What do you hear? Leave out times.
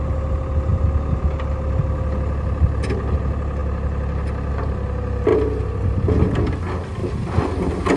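Sonalika 42 DI RX tractor engine running steadily while its hydraulics tip the loaded trolley, with a steady whine as the body lifts.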